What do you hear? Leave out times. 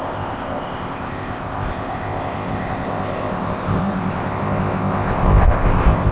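A large vehicle approaching.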